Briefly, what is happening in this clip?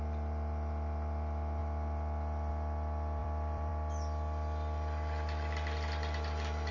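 Suction pump motor humming steadily as a thin flexible suction catheter draws water from a jug.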